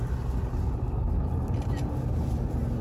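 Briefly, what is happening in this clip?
Safari vehicle's engine and road noise: a steady low rumble.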